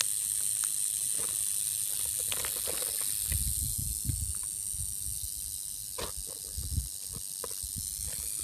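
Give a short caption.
Rattlesnake rattling its tail: a continuous high, steady buzz, the warning of a coiled, alarmed snake.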